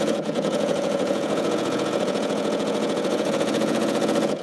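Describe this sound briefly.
Electric sewing machine stitching through fabric appliqué on felt.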